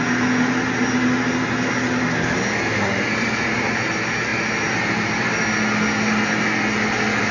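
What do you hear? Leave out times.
Vacuum cleaner running steadily in slow passes, a constant motor hum and airflow hiss.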